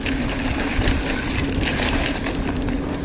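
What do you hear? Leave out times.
Orbea Occam mountain bike rolling over a bumpy dirt trail: tyre noise and drivetrain rattle with scattered knocks from the bumps, over a steady hum. Wind rumble on the microphone underneath.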